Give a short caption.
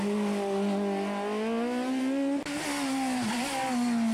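Rally car engine revving hard, its note climbing and dropping over and over as the car accelerates and lifts off through corners.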